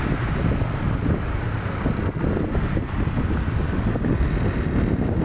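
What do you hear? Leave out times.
Steady wind buffeting on the microphone during a ride through street traffic, with engine and traffic noise underneath.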